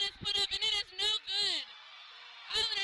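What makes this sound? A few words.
commentator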